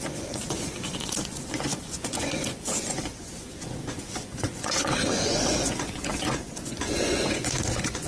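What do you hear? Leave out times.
Nylon paracord rustling and rubbing as its ends are fed and pulled through a tight weave, with irregular scrapes and small sharp clicks from a thin metal fid.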